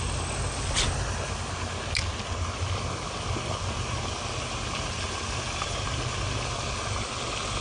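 A steady low hum with two sharp clicks, about a second and two seconds in, as the line and spinning reel are handled.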